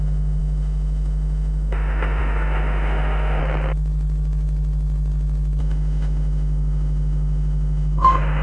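Steady low electrical hum, like an old television set, with a two-second burst of static about two seconds in, and a shorter burst near the end that opens with a brief beep-like blip, the loudest moment.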